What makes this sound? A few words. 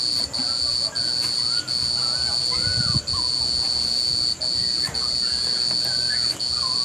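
insects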